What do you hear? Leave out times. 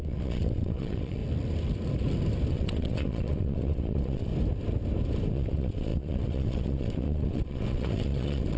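Downhill mountain bike ridden fast over a dirt forest trail, heard through a helmet camera's microphone: steady low wind buffeting and tyre noise, with frequent clicks and knocks from the chain and bike over bumps.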